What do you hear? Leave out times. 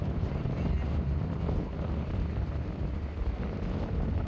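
Wind buffeting the microphone on the open top deck of a moving double-decker bus, over the bus's low rumble and passing traffic.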